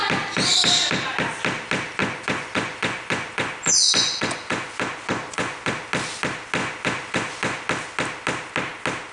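Galah cockatoo hammering its beak against the side of its box: a fast, even run of knocks, about four a second.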